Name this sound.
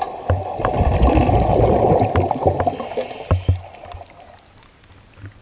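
underwater bubbles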